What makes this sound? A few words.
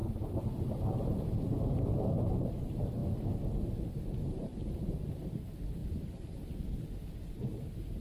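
thunder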